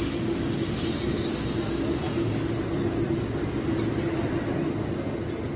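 Steady mechanical hum of a running motor with one constant tone, easing off slightly near the end.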